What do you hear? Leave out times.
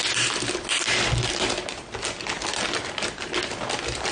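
Clear plastic bag crinkling and rustling as hands pull it open and slide it off a small network appliance.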